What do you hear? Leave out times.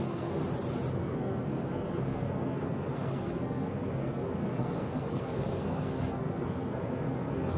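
Steady rush and hum of paint-booth airflow.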